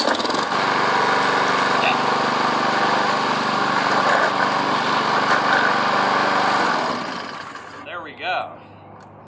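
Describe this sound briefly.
Four-stroke walk-behind push mower engine, pull-started.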